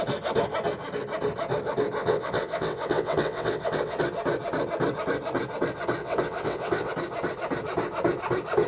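Coping saw cutting along the profile of a painted wooden crown molding in quick, even back-and-forth strokes. The blade is dull, which makes the wood splinter.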